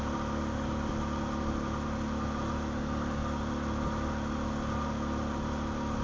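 Pontoon boat's outboard motor running at a steady speed underway, with a steady rush of wind over it.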